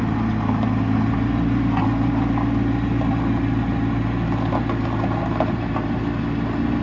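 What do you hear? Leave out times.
Bobcat 418 mini excavator's diesel engine running steadily as the machine tracks across gravel and works its boom and bucket.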